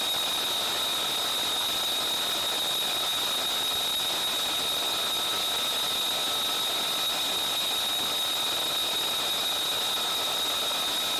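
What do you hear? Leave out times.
Steady high-pitched turbine whine over rushing noise, the ambient running noise of aircraft or ground-support turbine machinery.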